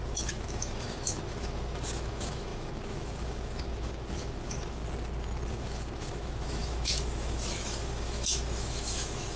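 A few faint, sharp metallic clicks from a hook pick and tension wrench working the pin tumblers inside a Barjan Shur-Lock padlock's keyway, over near silence: two close together under a second in, one just after, then two slightly louder clicks near the end.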